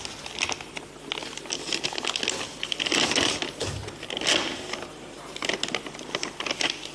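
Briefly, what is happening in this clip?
Paper rustling and crinkling as ballot papers and envelopes are handled, with many short rustles and small knocks.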